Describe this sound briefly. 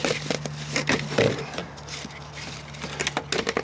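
Hacksaw cutting through black corrugated plastic drainage pipe.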